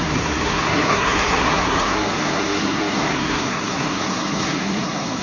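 Steady droning hum over a constant hiss, like a small motor running, with several steady tones that do not change in pitch or level.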